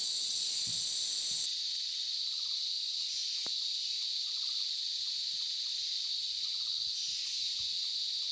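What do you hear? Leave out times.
Rainforest insect chorus: a dense, steady high-pitched shrilling of many insects holding constant pitches.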